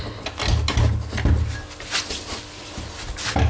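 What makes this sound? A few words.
workshop handling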